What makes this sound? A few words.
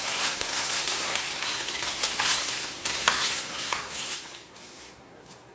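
frying pan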